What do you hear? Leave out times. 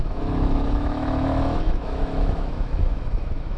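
Royal Enfield Himalayan 450's single-cylinder engine pulling away.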